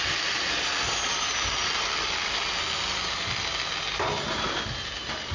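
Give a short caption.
Handheld electric angle grinder with a cutting disc.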